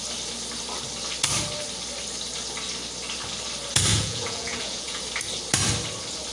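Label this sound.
knife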